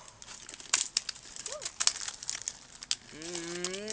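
Takis chip bag crinkling and chips crunching in scattered sharp clicks. Near the end a person holds a low moaning hum for about a second.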